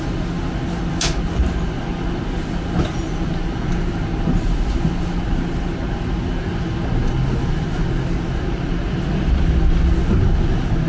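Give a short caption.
Toronto streetcar running on its rails, heard from inside the car.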